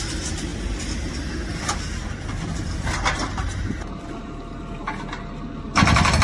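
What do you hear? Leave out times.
Construction machinery: a diesel engine running steadily.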